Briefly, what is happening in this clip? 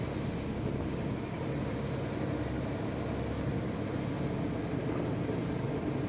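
Khlong Saen Saep canal express boat's diesel engine running at cruising speed, a loud steady drone mixed with water churning in the wake, heard from the open rear deck. It swells briefly louder a few times.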